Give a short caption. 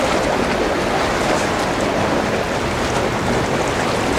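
Steady rushing noise of wind and water, with no single sound standing out.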